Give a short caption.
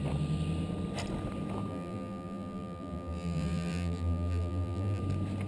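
Small two-stroke engine of a fuel-powered RC buggy idling steadily.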